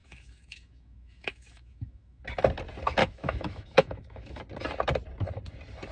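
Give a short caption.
Makeup products and containers being rummaged through, clicking, knocking and clattering against one another in two busy spells with a quieter lull in between.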